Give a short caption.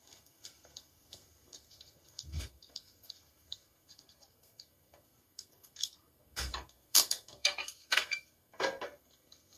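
Scattered clicks, taps and knocks of hands handling the metal terminal hardware and black plastic inner cover of an opened lithium iron phosphate battery.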